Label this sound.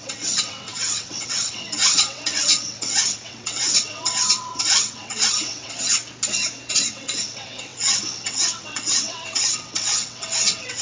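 metal file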